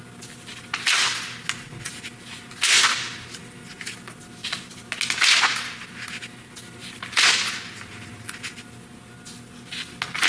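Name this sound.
page turning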